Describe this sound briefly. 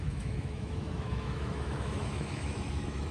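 Heavy diesel trucks loaded with sugarcane, their engines running with a steady low hum.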